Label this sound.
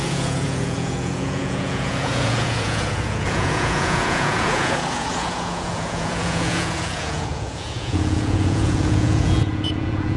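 motorcycle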